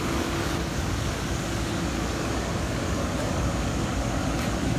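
Steady low rumbling background noise with a hiss on top and no distinct events.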